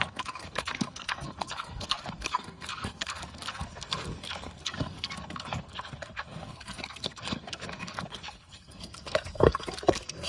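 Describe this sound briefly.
A large boar eating raw carrots off the ground: crunching and chomping, with a few louder grunts.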